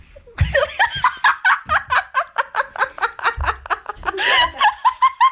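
A person laughing hard in a long run of quick bursts, about five or six a second, with a short break near the end before the laughter starts again.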